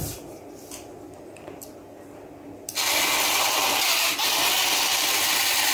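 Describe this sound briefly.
The robot car's small 100 RPM DC gear motors whirring steadily as it drives across the floor.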